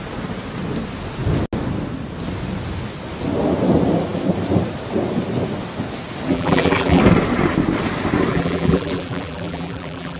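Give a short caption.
Steady heavy rain with rolling thunder that swells and fades several times.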